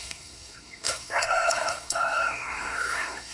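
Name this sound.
rooster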